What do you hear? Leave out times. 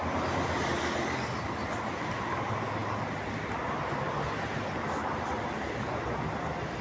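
Steady city traffic noise: a continuous low rumble of vehicles on the surrounding streets.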